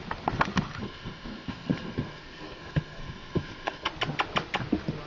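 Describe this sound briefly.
Flat-coated retriever puppies, about three and a half weeks old, scuffling together, with scattered small clicks and rustles.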